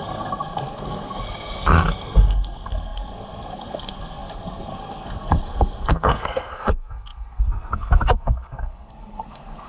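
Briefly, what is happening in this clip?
Underwater audio picked up by a scuba diver's camera.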